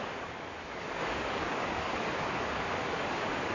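River water rushing over rocks in a small rapid, a steady rush that drops briefly about half a second in.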